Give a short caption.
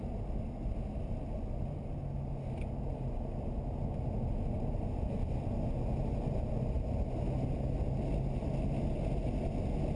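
Inside the cabin of a 2008 Subaru Legacy GT: engine and road noise.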